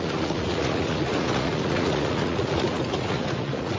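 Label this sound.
applause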